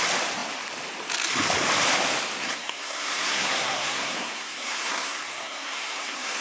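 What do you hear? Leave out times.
Lake waves washing onto a gravel shore.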